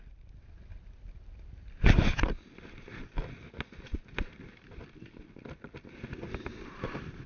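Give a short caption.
Handling noise on a GoPro camera held in the hand: irregular bursts of rubbing and scraping against the housing, with scattered knocks and clicks between them.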